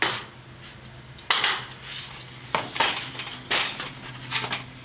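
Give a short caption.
Metal parts being handled and fitted on a metal frame.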